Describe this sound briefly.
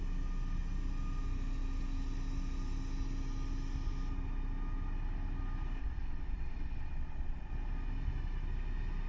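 Heavy truck's diesel engine running steadily while driving the hydraulics that tip a steel two-way dump body to the side.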